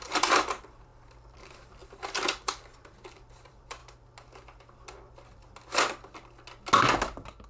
Sound effects > Objects / House appliances
TOYMisc-Samsung Galaxy Smartphone, CU Nerf Tetrashot, Cock, Shoot, Load Nicholas Judy TDC
A Nerf Tetrashot cocking, loading and shooting.
cock, foley, load, nerf, nerf-tetrashot, Phone-recording, shoot, tetrashot